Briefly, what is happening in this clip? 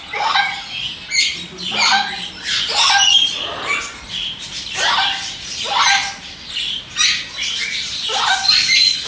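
Green-cheeked conures chirping: a string of short chirps.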